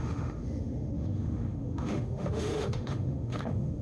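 Handling noise: an SSD enclosure rubbing and sliding on a wooden desktop and its USB cable being handled, in a few short scrapes.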